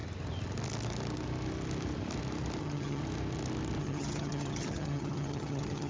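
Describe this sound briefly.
Motorcycle engine running steadily while riding along a road, with road and wind noise.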